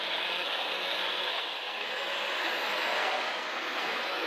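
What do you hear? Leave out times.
Radio-controlled scale Mercedes-Benz Arocs tipper truck driving with a low-loader trailer in tow, a steady mechanical whir with a few swells in level.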